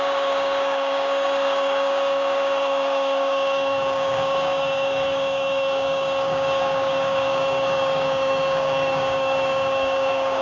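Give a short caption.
A Spanish-language football commentator's drawn-out goal call.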